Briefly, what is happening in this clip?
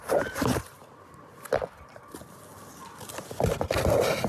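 A series of sharp knocks and thuds.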